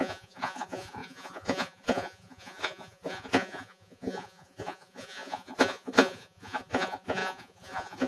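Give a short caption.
Wooden spatula stirring and tossing fried chicken pieces through masala in a non-stick kadai, with repeated irregular scrapes and knocks against the pan.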